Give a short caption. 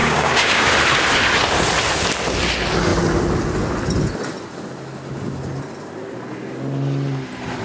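Toyota pickup truck's engine revving in bursts as it drives through a muddy puddle, with the rush of water and mud splashing.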